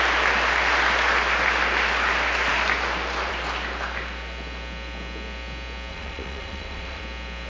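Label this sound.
applause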